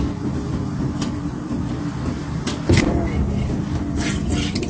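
A faint steady low hum with light scattered ticks under a simmering pan of sauce, and one sharp clink about three seconds in as a spoon knocks against the small bowl of cornstarch slurry.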